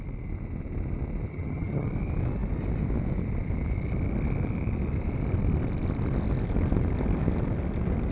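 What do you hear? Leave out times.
HobbyZone Super Cub RC plane gliding in with its electric motor throttled back, heard from a camera on the plane: rushing air noise and a faint wavering motor whine.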